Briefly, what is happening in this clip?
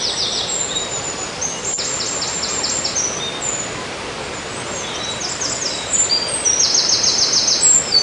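Steady rush of water from a waterfall and its rocky cascade.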